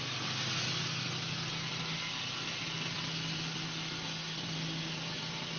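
Large segmented circular saw blade of a stone block cutter slicing through a rough stone block under a water spray: a steady motor hum under a continuous hiss of cutting and running water.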